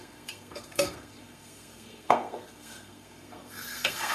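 Metal spoon stirring thick boiling pea purée in an enamel pot, knocking sharply against the pot a few times, with a scraping swish that grows louder near the end.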